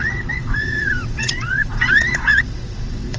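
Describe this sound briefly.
Coyote yipping.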